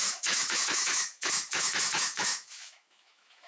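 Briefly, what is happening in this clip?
Pneumatic nailer driving nails into plywood panels, firing in quick runs of rapid sharp shots with short pauses between the runs.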